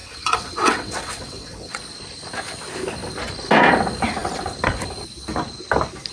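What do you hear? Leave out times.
Glass jars of molasses being handled on a metal tray, with their screw lids being put on: a run of sharp clicks, clinks and short scraping rattles at irregular intervals.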